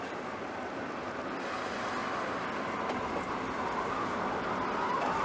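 BR EM2 (Class 77) electric locomotive 27000 rolling slowly along the track towards the listener: a steady rolling noise of wheels and running gear that grows gradually louder as it nears, with a few faint clicks.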